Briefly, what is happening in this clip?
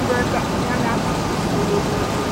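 Steady roadside background noise, like passing traffic or a running vehicle, with faint voices talking in snatches.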